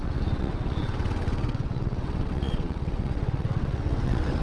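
Motorcycle engine running steadily while riding through slow traffic, with road and wind noise.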